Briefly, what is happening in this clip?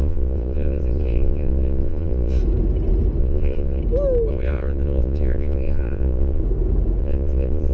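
Steady, loud low rumble of road noise inside a moving car, with faint, muffled voices that can't be made out.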